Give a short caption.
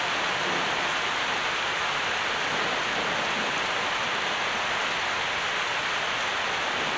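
Very heavy rain pouring down steadily, an even hiss that never lets up.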